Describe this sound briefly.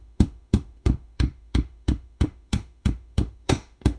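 Soft-faced hammer tapping a 3/32 punch to drive out a 1911 pistol's mainspring housing retaining pin: one tap.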